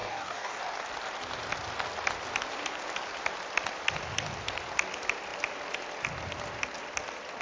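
Audience applauding steadily, with many individual claps standing out from the crowd.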